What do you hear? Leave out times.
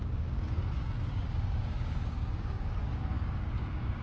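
Street traffic outside a busy market: a steady low rumble of passing vehicles and motorbikes.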